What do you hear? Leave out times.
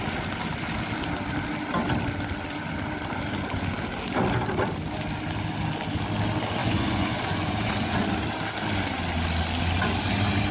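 Diesel engine of a 1997 Case 9030B hydraulic excavator running steadily under hydraulic load while the boom, arm and bucket are worked and the upper structure swings. The engine note shifts a little with the load, and a few sharp clanks come through.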